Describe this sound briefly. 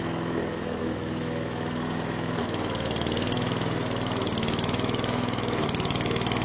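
Honda HR173 petrol lawnmower engine running steadily under load while the mower is pushed across the lawn, cutting thick grass.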